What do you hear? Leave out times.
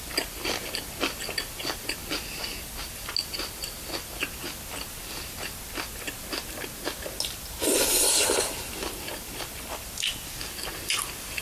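Close-up chewing and wet mouth sounds of a person eating a Korean bossam meal, with many small clicks and smacks.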